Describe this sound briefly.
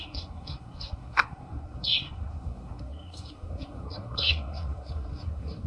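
Birds chirping in short, high calls, often in quick runs of three or four, over a low rumble.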